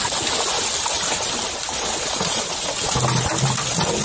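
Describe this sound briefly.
Many fish thrashing in a seine net crowded in shallow pond water, a dense run of short slaps and splashes.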